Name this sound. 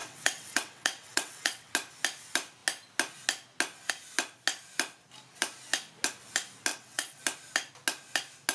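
hammer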